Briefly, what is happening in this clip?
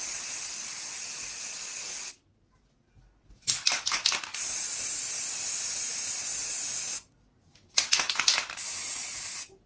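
Aerosol spray paint can spraying in six short bursts of hiss with pauses between. Several bursts open with a quick run of sputtering clicks.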